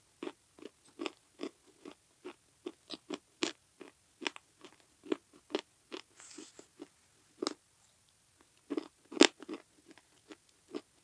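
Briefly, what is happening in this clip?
Baked clay being chewed.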